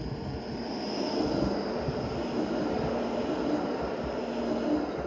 Soundscapes > Urban
voice 14-11-2025 1 tram
Tram, TramInTampere